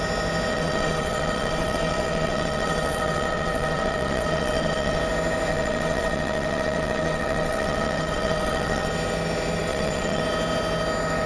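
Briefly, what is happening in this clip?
Steady engine and rotor drone of a tour helicopter, heard from inside the cabin, with a constant hum of several fixed tones that does not change.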